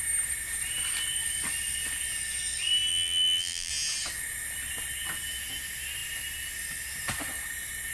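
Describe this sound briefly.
Steady high-pitched chorus of tropical forest insects.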